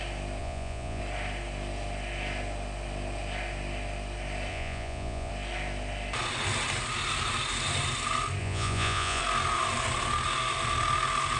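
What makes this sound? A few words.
bench buffer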